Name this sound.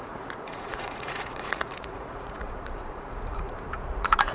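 campfire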